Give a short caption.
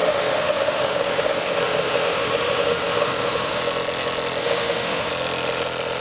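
Two-cylinder DM-1 model steam engine running fast and steady on steam, driving a small dynamo, with a continuous hiss over a steady hum.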